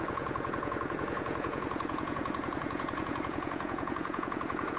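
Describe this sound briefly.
Walk-behind power reaper's engine running steadily with a fast, even pulsing note while the machine cuts rice.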